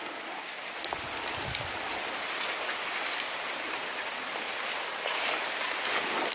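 Maize leaves and stalks rustling as someone pushes through a cornfield: a steady dry hiss of leaves brushing past, with a few sharp clicks and snaps.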